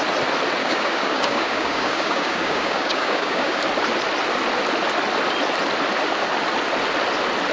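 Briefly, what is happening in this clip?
Stream running over rocks: a steady rush of flowing water, with a few faint single clicks over it.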